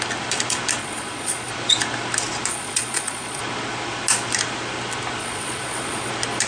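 Small sharp clicks and ticks of a screwdriver working the screw terminals of a plastic push-button contact block, coming in scattered little clusters with the sharpest click about four seconds in. A soft thump at the very start.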